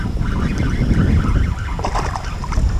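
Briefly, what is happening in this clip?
Wind buffeting the microphone in a low, uneven rumble.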